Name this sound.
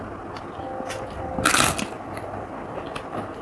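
papadum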